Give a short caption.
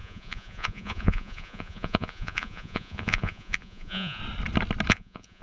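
Mountain bike riding fast down a rough dirt trail: wind rushing over the camera's microphone, with the bike rattling and clattering over bumps and rocks in uneven spells.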